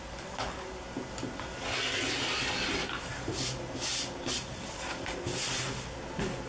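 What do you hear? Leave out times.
Rotary cutter rolling through cotton fabric along an acrylic ruler on a cutting mat.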